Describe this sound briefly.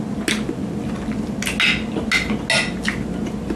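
A metal fork clicking against a plate while picking up food: a couple of light clicks.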